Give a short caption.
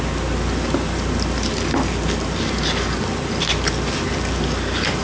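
A person chewing and biting food close to the microphone.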